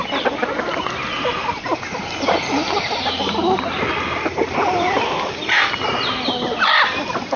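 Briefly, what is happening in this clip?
A flock of free-ranging chickens clucking softly and steadily. Three short, loud, sharp calls stand out.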